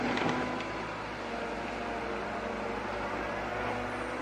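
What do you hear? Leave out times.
Liebherr 918 wheeled excavator's diesel engine running steadily as it digs, its note shifting slightly with the work.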